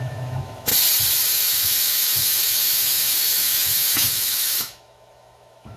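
Compressed-air blast on a CNC mill's tilting tool-changer rack hissing steadily for about four seconds, blowing the top of the tool-holder fingers clean during the tool change, then cutting off suddenly. Before it there is a low machine hum, and near its end a short click.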